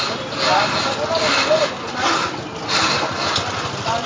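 Street ambience: a motor vehicle engine running, with people's voices in the background.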